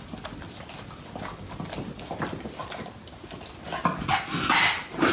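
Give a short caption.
Boston terrier licking a person's face and hands.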